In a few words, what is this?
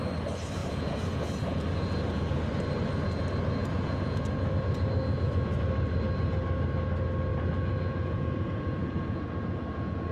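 steam whistle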